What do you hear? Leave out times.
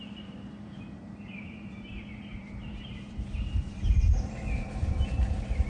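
Small birds chirping and twittering in short repeated phrases throughout, over a faint steady low hum.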